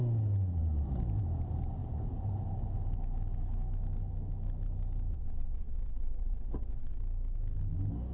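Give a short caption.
Honda Integra Type R's 1.8-litre VTEC four-cylinder heard from inside the cabin. The revs are held up and bob unevenly, climb to a peak and fall back to a steady idle rumble.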